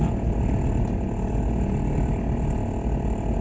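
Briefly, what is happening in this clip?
Car engine running and the vehicle driving, heard from inside the cabin: a steady low rumble of engine and road noise with two heavier low swells.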